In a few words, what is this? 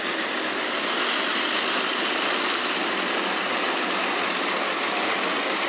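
aircraft engine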